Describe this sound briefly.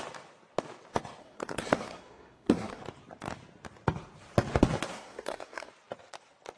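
Fireworks display by Pirotecnia Ricardo Caballer (RICASA).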